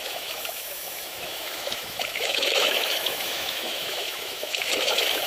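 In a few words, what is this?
sea waves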